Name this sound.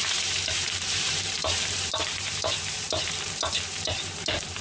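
stir-frying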